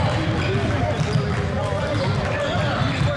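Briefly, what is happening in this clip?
Several basketballs dribbled at once on a hardwood gym floor, a steady overlapping run of bounces, with voices talking in the hall behind.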